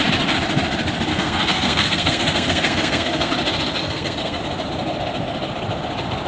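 Narrow-gauge steam train moving away along the track, its running noise fading gradually as it recedes.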